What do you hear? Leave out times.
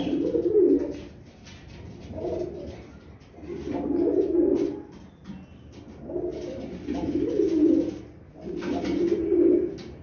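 Several domestic pigeons cooing in a loft.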